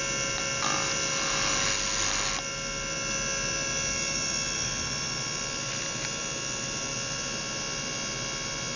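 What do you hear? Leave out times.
Ultrasonic probe immersed in a jug of water and driven by an oscillator, giving a steady electric whine of several tones at once.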